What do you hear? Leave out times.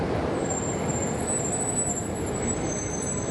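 City street traffic: a steady wash of cars and other vehicles on a busy road.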